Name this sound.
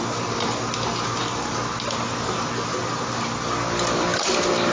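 popsicle machine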